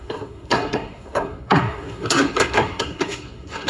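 Scattered clicks and knocks as hands and a Phillips screwdriver fumble at the metal height-adjustment fitting of an IKEA kitchen drawer, with the drawer front and box knocking now and then. A heavier knock comes a little under two seconds in.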